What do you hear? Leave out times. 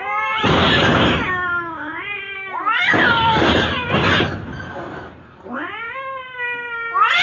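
Two cats threatening each other.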